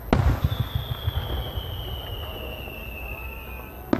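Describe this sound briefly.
Aerial fireworks shells.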